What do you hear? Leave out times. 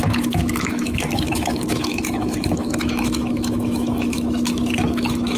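A Basenji–Pharaoh Hound dog licking and chewing wet, oily food from a stainless steel bowl.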